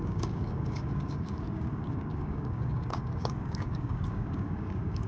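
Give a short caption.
A raccoon chewing dry kibble close by, with many short, irregular crunches throughout, over a steady low rumble.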